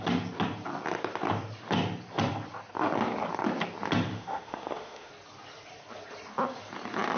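Fingers squeezing and rubbing a slime-filled latex balloon: rubbery squeaks and sharp clicks. A quieter lull comes past the middle, then a louder run of squeaking near the end.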